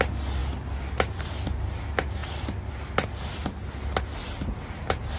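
Stand-up paddleboard hand pump being worked by hand to inflate an inflatable truck-bed topper: a regular stroke with a sharp click about twice a second and a rushing hiss of air between.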